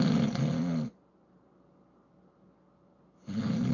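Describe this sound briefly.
A man making mock snores: two long snores.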